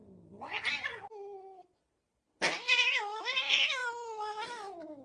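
A domestic cat yowling. A short meow is followed, after a pause, by one long, wavering, drawn-out yowl of about three seconds that slides down in pitch at the end.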